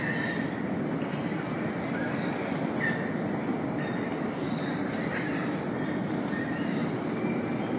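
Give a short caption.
Rainforest dawn chorus: many short bird calls and chirps scattered through, over a steady high insect drone and a constant low rushing background.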